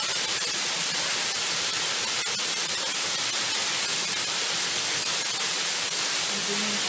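Waterfall: water pouring and splashing in a steady, loud rushing hiss.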